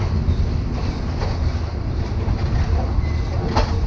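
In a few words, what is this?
train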